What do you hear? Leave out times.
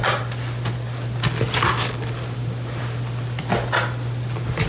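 Soap-loaded sponge being squeezed and dunked in sudsy water, giving soft squelches and splashes at irregular moments, over a low steady hum.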